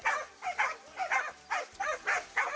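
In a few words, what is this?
dog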